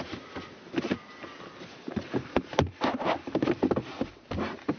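Handling noises from a caravan's cassette toilet: an irregular string of clicks, knocks and scrapes of hard plastic as the canister and its compartment are worked on, busiest a little past the middle.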